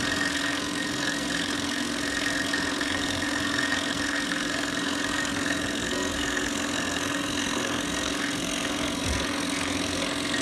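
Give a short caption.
Scroll saw running steadily, its reciprocating blade sawing through a small wooden block with a hissing rasp over the motor hum.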